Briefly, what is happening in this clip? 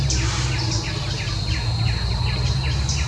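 Forest ambience: a steady high insect drone with rapid, evenly repeated chirps and scattered bird calls, over a constant low rumble.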